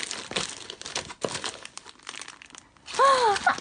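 Clear cellophane wrappers crinkling and crackling as packets are rummaged through and lifted out of a cardboard box. About three seconds in, a brief high 'ooh' from a voice, rising then falling, is the loudest sound.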